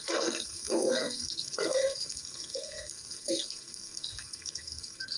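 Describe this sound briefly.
Sliced onions frying faintly in oil in a metal wok.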